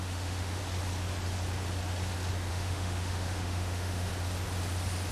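Crushed dolomite stone pouring steadily off a conveyor belt onto a stockpile: a continuous rushing noise over a steady low hum.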